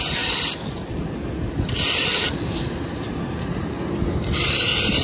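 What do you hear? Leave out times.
Small 8-inch hand rake scraping leaves and muck out of a clogged storm drain.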